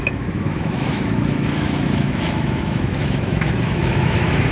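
Steady low rumble of passing road traffic. Right at the start come two quick clinks of crockery as bowls are handled.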